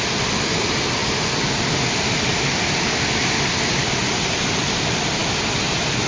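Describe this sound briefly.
River rapids and low cascades of white water rushing over rocks: a steady, even rush of water.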